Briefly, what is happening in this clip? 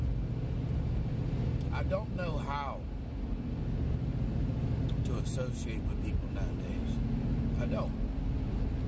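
Car interior noise while driving: a steady low road rumble under a droning engine tone.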